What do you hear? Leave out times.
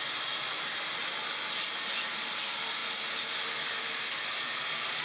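Large belt-driven band saw running steadily, its blade cutting lengthwise through a log with a constant loud hiss and drone.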